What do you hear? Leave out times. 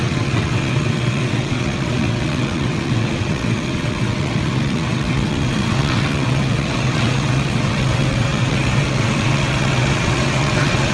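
Steady machine-like noise: a constant low hum under an even hiss.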